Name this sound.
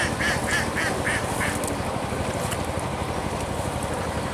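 duck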